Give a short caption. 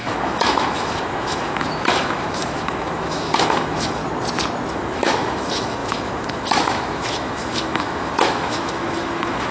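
Tennis ball struck with rackets in a rally.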